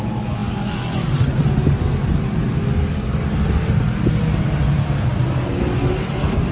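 Race car engines running on a circuit as several cars come through a bend: a deep, steady rumble with faint engine notes gliding up and down as they go on and off the throttle.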